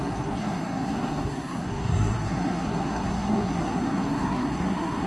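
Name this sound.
wheel loader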